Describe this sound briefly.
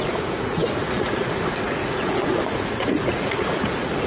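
Steady high-pitched insect chorus, one unbroken drone, with a few faint clicks here and there.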